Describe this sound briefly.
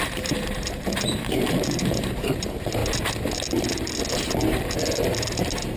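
Climbing a rusty caged steel ladder: irregular taps and light knocks of hands and shoes on the metal rungs, with clothing rustling.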